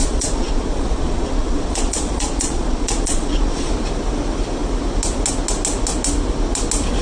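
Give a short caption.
Keys of a silicone rubber keypad with metal dome switches being pressed, each dome snapping with a short, sharp click. The clicks come in pairs and in quick runs of four to six.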